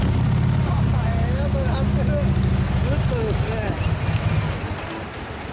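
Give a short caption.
Harley-Davidson Ultra Limited V-twin running, with what is titled as a Vance & Hines exhaust.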